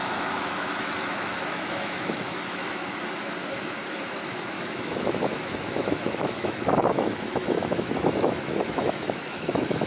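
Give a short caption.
Passenger train's stainless-steel coaches rolling past at close range.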